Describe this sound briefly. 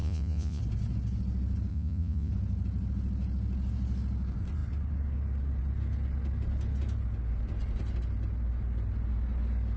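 Vehicle engine and exhaust running steadily at low speed: a loud, low drone that holds without revving.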